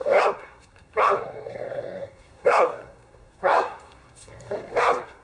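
Blue pit bull-type dog barking about six times in loud, separate barks at a trainer's bite sleeve, under control during bite-work training.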